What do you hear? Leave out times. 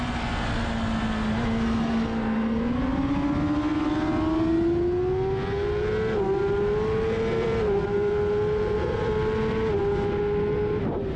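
Kawasaki ZX-10R's inline-four engine under hard acceleration and braking. Its pitch climbs and falls several times, with small steps at gear changes, under steady wind rush on the onboard microphone.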